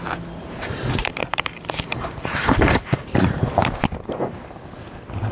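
Pages of a comic book being turned and handled: paper rustling and crinkling, with several sharp clicks, the loudest about two and a half and three and a half seconds in.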